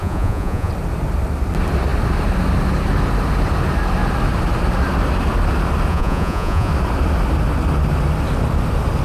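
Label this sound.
track tamper engine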